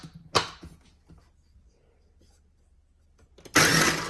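Two light knocks, then near the end a KitchenAid food processor pulsed once for under a second, its blade chopping scallions, garlic and cashews.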